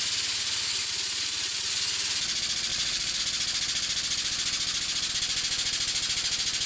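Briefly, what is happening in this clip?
Air tools hammering with a rapid, even rattle.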